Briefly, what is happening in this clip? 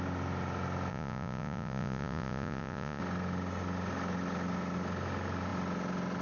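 Single-engine propeller plane's engine and propeller at takeoff power, heard from inside the cabin during the takeoff roll and climb-out.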